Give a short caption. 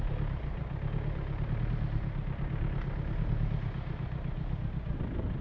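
Land Rover Discovery 1 engine running while driving over rough off-road ground.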